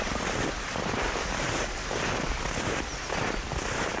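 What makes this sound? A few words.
footsteps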